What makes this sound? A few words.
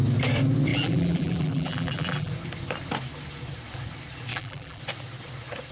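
power tool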